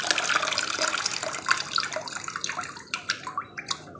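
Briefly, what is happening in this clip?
Watery grass-pulp slurry poured through a sieve.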